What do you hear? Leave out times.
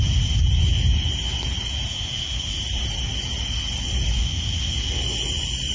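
Night insect chorus.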